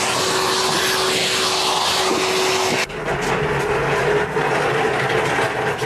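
A workshop vacuum hose sucking in an engine bay: a loud, steady rushing noise with a constant whine through it. About three seconds in it cuts off abruptly, and a quieter low hum with light clatter follows.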